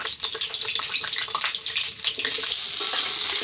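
Potato pieces sizzling as they are tipped into hot oil in an aluminium kadai. A metal spatula stirs them, clicking and scraping against the pan.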